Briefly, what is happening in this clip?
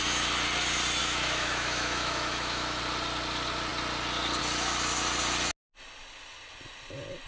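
Angle grinder grinding steel, running loud and steady.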